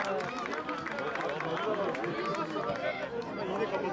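Many high-pitched voices shouting and calling over one another throughout: the sideline crowd and young players at a children's football match.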